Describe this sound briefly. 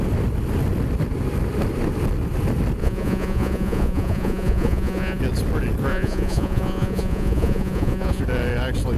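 Steady wind rush buffeting the microphone over the engine and road noise of a motorcycle cruising at highway speed.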